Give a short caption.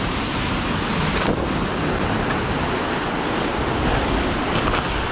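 Sea surf surging and foaming through a narrow rocky gully, with strong wind buffeting the microphone as a steady low rumble.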